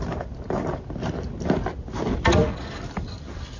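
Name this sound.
footsteps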